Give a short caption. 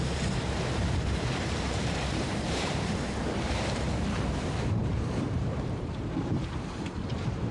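Wind buffeting the microphone over the wash and splash of water around boats under way.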